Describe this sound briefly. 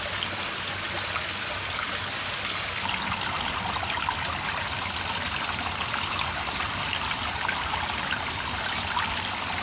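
Small stream trickling and splashing down a wet rock into a pool.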